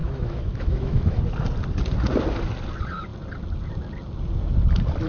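Wind rumbling on the microphone, with a few faint clicks.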